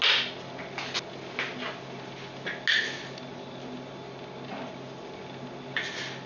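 A glass jar and a plastic measuring spoon clinking and knocking: several short sharp clinks, the loudest about a quarter second in and just before three seconds, smaller ones between, and one more near the end as the spoon scoops salt from the jar.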